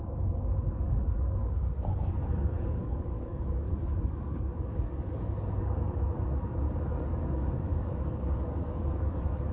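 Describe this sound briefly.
Steady low road rumble from a car driving at highway speed, heard from inside the cabin.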